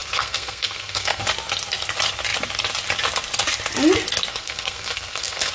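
Hot oil sizzling and crackling in a pan on high flame as scrambled egg, ginger-garlic and diced carrot fry, with dense rapid pops.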